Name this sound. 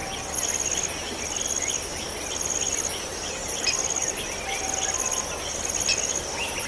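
insects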